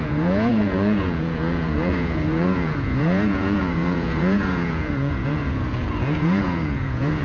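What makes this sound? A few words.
snowmobile engine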